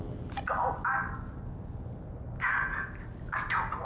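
A woman's short wordless vocal bursts: two just before a second in, then a quicker run of several in the last second and a half, over a low steady hum.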